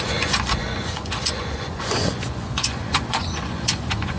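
Irregular light metallic clicks and clinks of a socket ratchet and the engine's oil drain plug as the loosened plug is worked by hand and the ratchet is taken off it, with a sharper click near the end.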